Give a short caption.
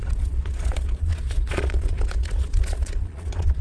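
Paper cards and envelopes rustling and scraping as fingers flip through a tightly packed box of paper ephemera, with scattered short crisp ticks, over a steady low hum.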